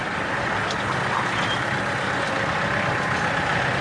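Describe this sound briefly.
Compact farm tractor with a front-end loader running, a faint steady engine drone as it drives along.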